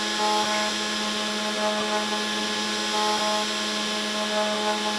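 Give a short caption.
Wizmaker Artisan 01 desktop CNC router engraving pine with a 30-degree V-bit: the spindle runs with a steady whine while the bit cuts, and higher tones pulse and shift as the machine moves.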